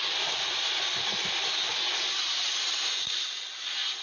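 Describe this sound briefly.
Dyson V11 cordless stick vacuum running with a steady, hissing rush of air through a small nozzle.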